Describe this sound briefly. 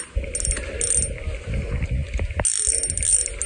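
Small ice-fishing reel clicking in short bursts as a hooked fish is played at the hole.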